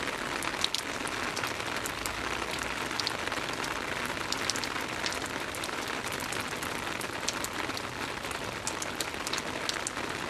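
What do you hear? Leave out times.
Steady soft rain falling, a continuous patter with many small distinct drop ticks.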